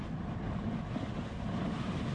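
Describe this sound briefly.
Snowmobile engine idling.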